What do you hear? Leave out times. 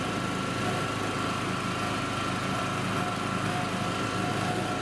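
Power drill driving screws to fix steel brackets to a timber post, over the steady run of a small generator.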